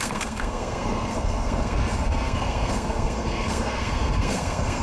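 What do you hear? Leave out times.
Boat motor running steadily at trolling speed under a heavy low rumble of wind on the microphone, with a few sharp knocks.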